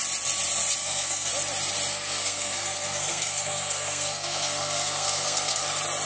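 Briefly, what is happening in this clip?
Electric fodder crusher with a 3 kW, 3000 rpm motor running and shredding dry fodder stalks: a steady whine over a strong hiss of chopped stalks blowing out.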